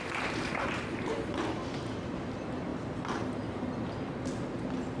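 Applause dying away into a few scattered claps over low crowd murmur, with a steady low hum underneath.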